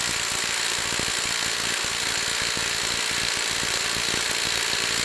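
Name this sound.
impact driver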